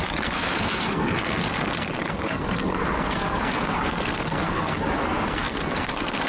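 Steady, loud wind rushing over the microphone of a rider on a moving motorbike, with the ride's low rumble underneath.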